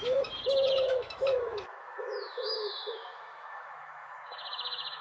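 Guinea fowl calling: a run of short, repeated calls, about two a second, that stops about three seconds in. Higher, thin chirps and a brief buzzy trill from other birds come through above and after them.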